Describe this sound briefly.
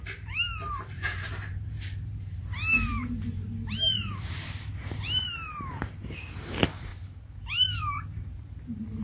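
Kitten meowing over and over.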